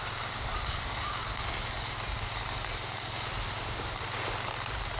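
Small wood campfire of twigs and branches crackling, with scattered sharp pops over a steady hiss.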